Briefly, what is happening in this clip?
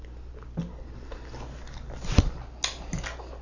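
A person chewing a mouthful of fried liver and onions, with a few short, sharp clicks of a fork against the plate.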